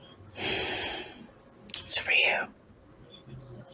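A breathy exhale, then a short whispered word from a person's voice about two seconds in, preceded by a faint click.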